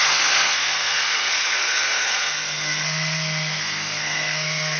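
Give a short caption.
An angle grinder with a cutting disc spins up and cuts steadily into the sheet steel of a car body's rear wheel arch, throwing sparks. Its pitch and load shift as the disc bites.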